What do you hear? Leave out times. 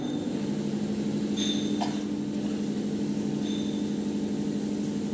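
Steady electric-motor hum of workshop machinery running.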